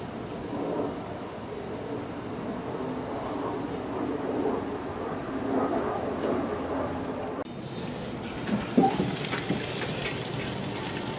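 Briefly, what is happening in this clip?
Steady low background rumble.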